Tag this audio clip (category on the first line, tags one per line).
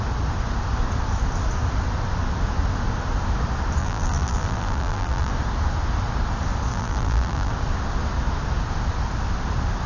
Soundscapes > Nature
natural-soundscape
soundscape
meadow
phenological-recording
nature
field-recording
raspberry-pi
alice-holt-forest